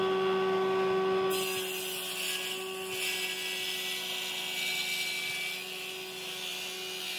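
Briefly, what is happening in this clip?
An electric power tool running steadily at one pitch while working wood, with a harsh contact noise over the motor's hum.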